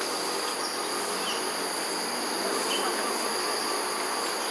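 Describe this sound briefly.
A steady chorus of insects, several unbroken high-pitched tones, over an even background noise.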